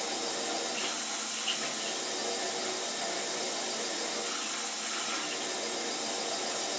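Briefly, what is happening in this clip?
Milling machine running with an end mill cutting cold-rolled steel, under a steady hiss of spray from the coolant nozzle aimed at the cutter.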